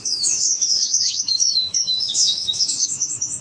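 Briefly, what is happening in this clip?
A flock of white-eyes (pleci) chirping and twittering together in rapid, overlapping high notes.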